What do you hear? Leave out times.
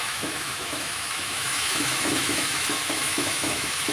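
Sliced bell peppers and zucchini sizzling in oil in a nonstick wok. A spatula keeps stirring and tossing them, giving a steady sizzle broken by many short, irregular scraping strokes against the pan.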